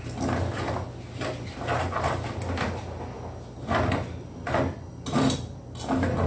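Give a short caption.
Kitchen work at a counter.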